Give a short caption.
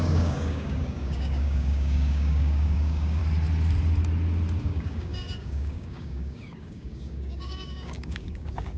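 A herd of goats moving over stony ground.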